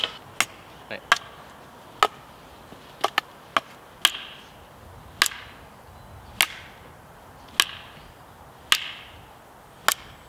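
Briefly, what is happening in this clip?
A baseball bat and a long wooden stick struck together over and over.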